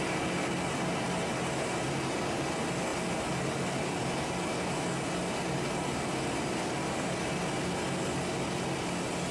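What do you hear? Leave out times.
Giddings & Lewis 84 CNC vertical turning lathe running with its bare table turning and no cutting. It makes a steady, even mechanical drone with a low hum underneath and does not change.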